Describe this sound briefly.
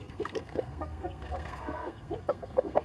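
Caged Bangkok gamecock roosters.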